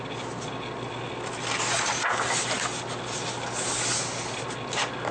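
A paper page of a picture book being turned and smoothed flat by hand: a soft rustle with a sharp click about two seconds in and another near the end.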